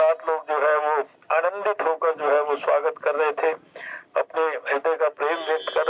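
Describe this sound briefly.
A man giving a speech in Hindi into a handheld microphone, amplified through horn loudspeakers, with a few short pauses.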